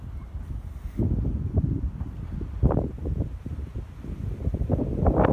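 Wind buffeting a phone's microphone: an irregular low rumble that gusts louder about a second in and again near the end.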